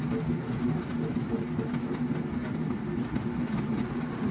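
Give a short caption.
An engine running steadily.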